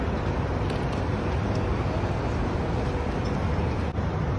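Steady low rumble of outdoor city background noise, even throughout with no distinct events.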